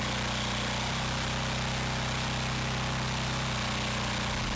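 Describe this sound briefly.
A 420cc, 15 HP single-cylinder engine on a log splitter running steadily, driving an oversized 28 GPM two-stage hydraulic pump.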